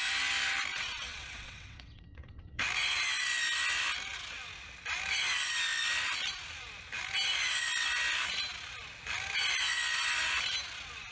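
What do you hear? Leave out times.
Cordless compact circular saw with a soft-metal/plastic blade making five cuts in a row through a piece of plastic. Each cut is a loud burst of high-pitched motor and blade whine with the pitch gliding as it takes load, and the first cut is the longest.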